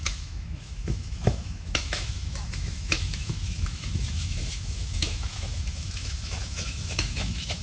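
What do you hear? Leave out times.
Irregular crackles and sharp snaps of dry leaf litter underfoot as people move through the woods, over a steady low rumble.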